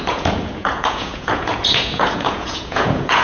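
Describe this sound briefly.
Table tennis rally.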